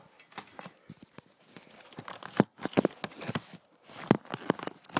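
Handling noise from a camera being gripped, moved and set in place: a rapid run of knocks, clicks and rustles against the microphone, with a couple of louder knocks in the middle.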